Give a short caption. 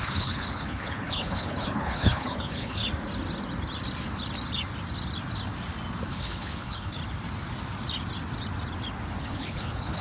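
Outdoor field ambience: faint high chirping scattered throughout over a steady low rumble of wind on the microphone.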